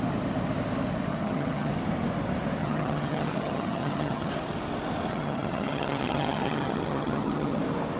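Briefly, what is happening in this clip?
Mercedes-AMG V8 exhaust across a few cut-together street clips: revving.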